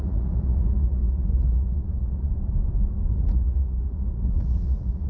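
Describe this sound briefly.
Steady low rumble of a car driving slowly, tyre and engine noise heard from inside the cabin.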